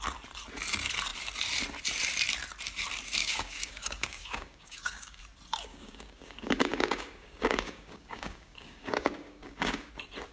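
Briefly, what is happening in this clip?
A person biting and chewing hard, clear ice, close to the microphone: a dense run of sharp cracks and crunches as the chunks break between the teeth.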